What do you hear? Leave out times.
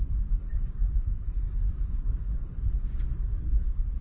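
Insects calling.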